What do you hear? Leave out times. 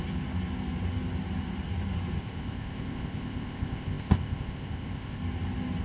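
Steady low cabin hum of a parked Boeing 737-800 with its engines not yet started, the sound of the cabin air supply and aircraft systems running.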